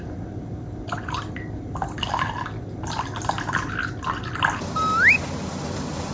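A British shorthair kitten lapping at a thin stream of water poured from a plastic bottle, with small dripping and lapping clicks coming in clusters. About four and a half seconds in, a short rising whistle-like squeak, followed by a steady hum.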